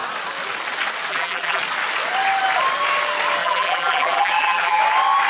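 A large outdoor audience applauding, the clapping swelling a little as it goes on. Some held, wavering tones rise above the clapping in the second half.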